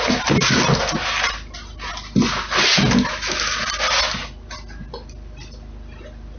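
Large sheet of cardboard rustling and scraping as it is handled and pressed flat against a fireplace opening: a few scratchy scuffs, the loudest about a second in and about three seconds in, then it goes almost quiet.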